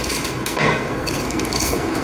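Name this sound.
knife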